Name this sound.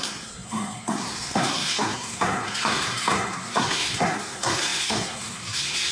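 packing machine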